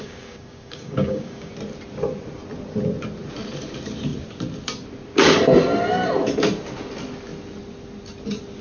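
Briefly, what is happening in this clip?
Tennis racquet being strung on a stringing machine: scattered small clicks and taps of string and machine clamps.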